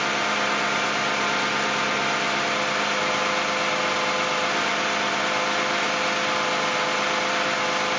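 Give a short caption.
2010 Toyota Camry's 2GR-FE 3.5-litre V6 idling steadily after a cold start at 161,500 miles.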